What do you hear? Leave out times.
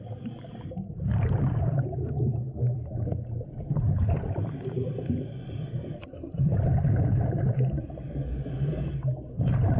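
Diver breathing through a scuba regulator, heard underwater.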